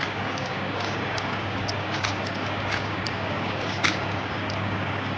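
Lutino budgerigar at a plastic seed feeder making a few sharp clicks and taps, the loudest just after the start and another about three and a half seconds in, over a steady background hum.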